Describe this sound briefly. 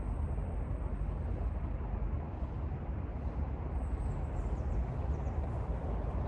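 Steady outdoor city background noise: an even low rumble of distant traffic, with no distinct events.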